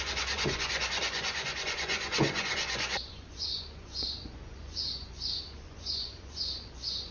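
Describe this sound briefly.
Powered belt file grinding the steel jaw of an old adjustable wrench, a steady grinding hiss with a high whine.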